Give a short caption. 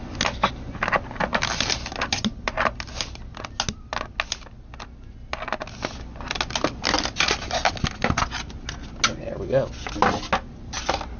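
Irregular clicks, taps and scrapes of hard plastic and small metal parts, with some rustling, as a diecast stock-car model is unscrewed and worked loose from its plastic display base.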